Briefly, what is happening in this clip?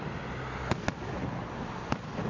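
Aerial fireworks shells bursting.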